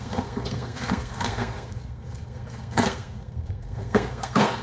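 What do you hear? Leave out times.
Packaging being handled inside a cardboard shipping box: paper bags and bubble wrap rustling and crinkling, with a few short sharp knocks and crackles.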